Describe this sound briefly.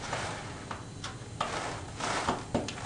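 Screwdriver turning the mounting screws out of a thermostat's plastic base plate: faint, scattered scrapes and small clicks.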